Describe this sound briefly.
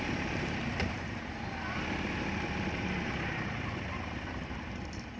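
Harley-Davidson Sportster Roadster's V-twin engine running under way with wind rush on the microphone.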